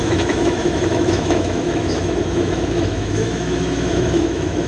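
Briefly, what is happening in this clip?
John Deere 450J crawler dozer's four-cylinder diesel running steadily at working speed, with the clanking of its steel tracks, as it rakes through stumps and brush.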